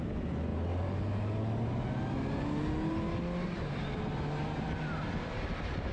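Kawasaki Versys 1000's inline-four engine, heard from the rider's seat, rising in pitch as the bike accelerates away, with a dip about three seconds in as it changes gear, then climbing again; wind rushes on the microphone underneath.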